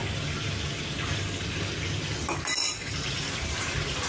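Commercial kitchen noise: a steady low hum of the extraction hoods under a hiss, with a loud, ringing clatter of metal kitchenware about two and a half seconds in.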